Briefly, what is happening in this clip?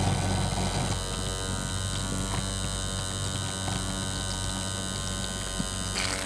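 Electric vacuum pump running with a steady low hum while it evacuates a small copper-tube refrigeration circuit before the refrigerant charge.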